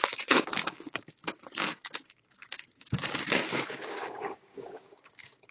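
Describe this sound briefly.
Foil trading card pack wrappers being torn open and crinkled, in irregular spells of crackling and rustling.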